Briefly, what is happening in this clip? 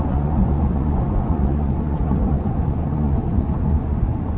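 Cabin noise of a 2022 Chevrolet Tahoe RST on the road: a steady low rumble of tyres and its 5.3-litre V8, with little wind noise.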